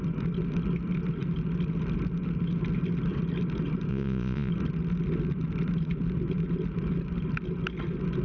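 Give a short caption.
Wind and tyre noise on a bike-mounted GoPro while a road bike rides along: a loud, steady low rumble, with a few faint clicks.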